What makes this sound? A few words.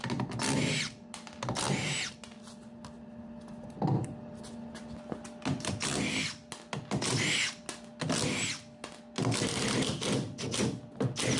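power tool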